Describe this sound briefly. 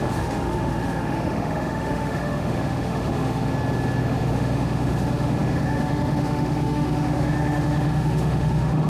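Diesel railcar engine heard from inside a KiHa 54 railcar, a steady low hum.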